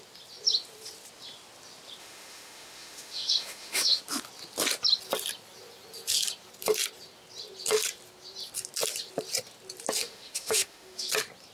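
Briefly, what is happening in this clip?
Chef's knife chopping vegetables and Spam on a wooden cutting board, the blade knocking sharply on the wood.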